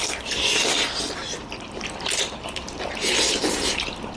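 Several people slurping noodles, wet sucking slurps that come in a few bursts, with the longest in the first second and another a little after three seconds in.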